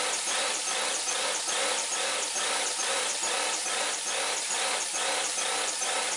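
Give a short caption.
Wagner Control Pro 250M airless paint sprayer running while paint is sprayed: a steady mechanical drone with a fast pulse and a spray hiss.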